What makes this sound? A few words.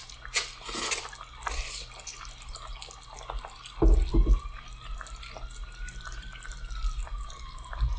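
slurping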